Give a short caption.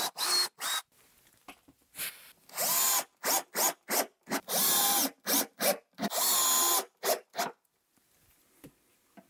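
Cordless drill-driver driving screws into the wooden top panel of a box.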